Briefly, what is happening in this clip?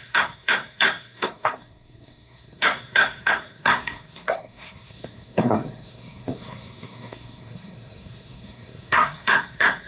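A chisel being driven into a wooden beam by quick blows from a heavy knife, chopping out a notch.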